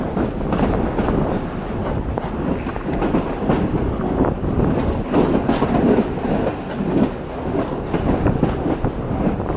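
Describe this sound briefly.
A train running along the line, heard from inside a carriage: a steady rumble of running noise with the wheels clicking and clattering over the rails.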